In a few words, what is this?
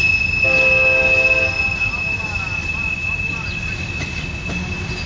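freight train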